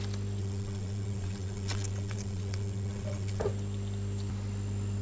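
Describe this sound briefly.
Steady low electrical hum with a few faint clicks and taps.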